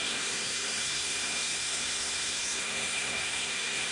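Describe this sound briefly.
CNC stair routing machine's router spindle cutting a stair profile into a wooden board: a loud, steady whine over a rush of cutting noise, with the hiss of the cut shifting a few times as the head moves.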